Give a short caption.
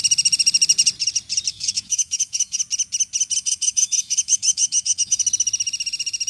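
Sunda pygmy woodpecker (pelatuk sampit) calling.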